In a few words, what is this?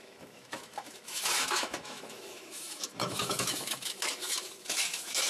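metal sheet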